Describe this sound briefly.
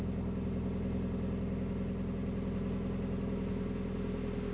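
2002 Mazda Miata's 1.8-litre four-cylinder, its muffler cut off for a straight pipe with a dual tip, with the resonator and catalytic converter still in place, starting cold.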